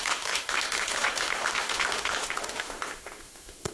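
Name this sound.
applause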